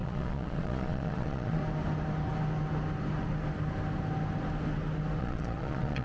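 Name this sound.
hum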